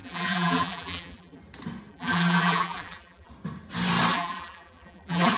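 Handheld power tool run in four short bursts, about a second and a half apart, working on a race car's sheet-metal body panel.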